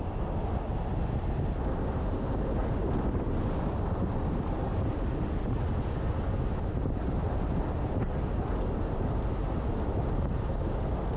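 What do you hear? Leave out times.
Mazda BT-50 four-wheel-drive ute driving on a dirt track: steady road and engine noise with wind buffeting the microphone.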